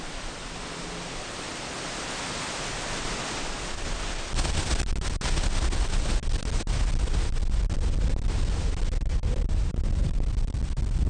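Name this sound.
wind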